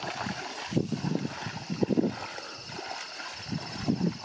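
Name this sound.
wading footsteps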